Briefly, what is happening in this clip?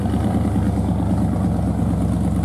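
A car engine running at a steady low idle.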